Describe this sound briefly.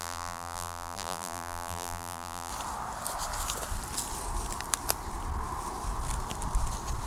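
Hands planting young shrubs: soil scraped and pressed around the roots, dry grass and a black plastic bag of soil rustling and crinkling, and a plastic nursery pot squeezed to free a plant.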